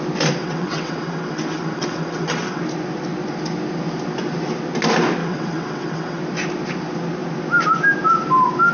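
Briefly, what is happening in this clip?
Steady low machine hum with a few sharp clicks of metal parts being handled.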